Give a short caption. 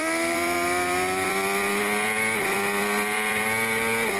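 BMW S 1000 RR inline-four superbike engine, tuned with an Alpha Technik engine kit, running hard on track.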